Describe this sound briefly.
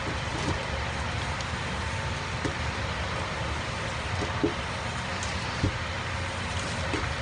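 A knife blade scraping and cutting a soft, crumbly block of reformed powder over a bowl of loose powder.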